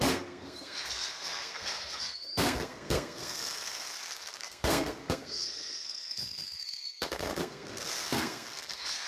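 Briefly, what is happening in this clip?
Fireworks going off overhead.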